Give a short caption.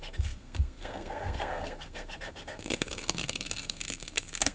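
A felt-tip marker tip dabbing and scratching on paper in many quick short strokes.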